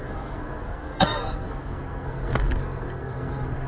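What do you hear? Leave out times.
Car driving, with steady engine hum and road noise heard from inside the cabin. Four short sharp knocks stand out, spread through the drive.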